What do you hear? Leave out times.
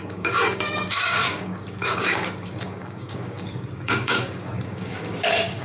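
Wooden spoon stirring thick chickpea curry in a nonstick pan, with scattered knocks and scrapes of the spoon against the pan.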